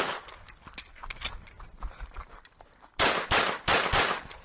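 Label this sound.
pistol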